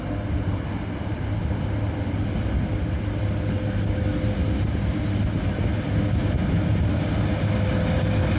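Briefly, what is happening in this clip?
Coal freight train hauled by a VL80S electric locomotive approaching and passing.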